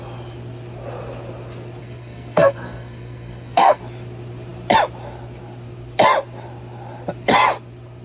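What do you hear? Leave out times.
A man coughing from cannabis joint smoke.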